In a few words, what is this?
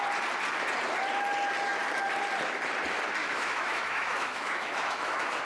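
applause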